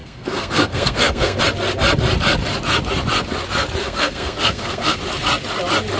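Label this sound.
handsaw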